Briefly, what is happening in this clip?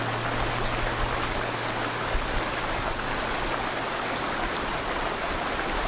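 Small mountain stream rushing and splashing over boulders, a steady even rush of water.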